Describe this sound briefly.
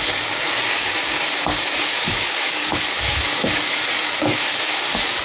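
Diced vegetables sizzling steadily in a frying pan.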